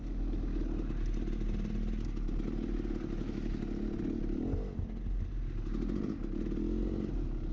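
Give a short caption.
Dirt bike engine running under load.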